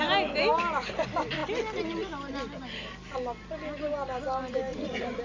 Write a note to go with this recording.
un an aprés le tournage anta une femme entre deux monde retour à dinangourou pour visionner le film, avec anta